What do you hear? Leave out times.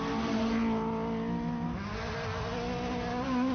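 Rally cars driven flat out on gravel forest stages, several passes one after another: engines revving up and dropping back repeatedly through gear changes and corners.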